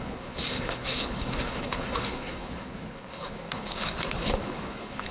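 Handling noise from a camera being moved: scattered rustles and sharp clicks, clustered about half a second in and again around three and a half seconds in, over a steady low hum.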